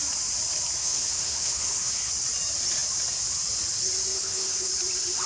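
Steady high-pitched insect chorus, even and unbroken throughout, with a faint low steady tone joining about three and a half seconds in.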